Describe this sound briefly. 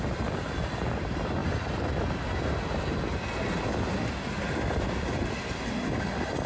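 Freight cars of a long mixed freight train rolling past: tank cars, covered hoppers and boxcars, wheels clattering over the rail joints.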